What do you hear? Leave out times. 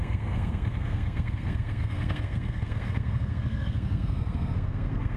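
Cruiser motorcycle engine running with a steady low rumble, heard from the rider's seat.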